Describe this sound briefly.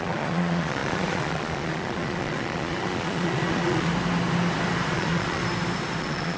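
TTC Line 1 subway train running.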